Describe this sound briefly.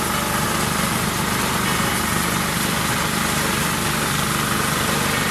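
Engine-driven portable rice thresher running steadily while rice stalks are fed into its drum.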